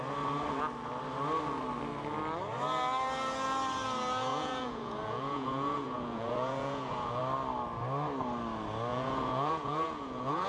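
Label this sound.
snowmobile engine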